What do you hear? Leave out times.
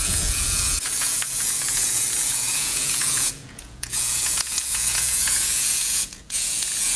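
Spray paint hissing out of a sprayer in long, loud bursts with a few short breaks between them.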